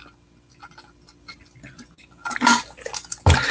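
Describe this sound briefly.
Sipping a drink through a straw from a tumbler: faint slurps, swallows and small clicks.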